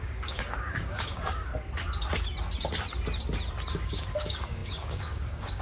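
Many small birds chirping, with short quick downward-sweeping chirps repeating throughout, over a low steady rumble.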